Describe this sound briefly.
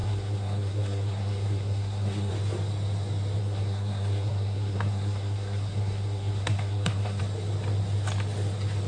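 Steady low hum, with scattered small clicks and taps of handling.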